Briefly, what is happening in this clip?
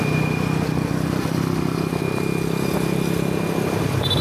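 Motorbike ride through city traffic: the bike's engine running with steady road and wind noise.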